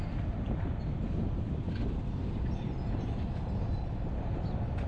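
Wind rumbling over the microphone of a camera on a moving golf cart, mixed with the cart's road and running noise: a loud, steady rumble that cuts off suddenly near the end.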